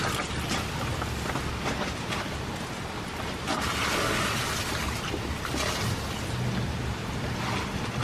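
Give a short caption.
Rainwater pooled on a camping tarp being pushed off from below, spattering and dripping to the ground.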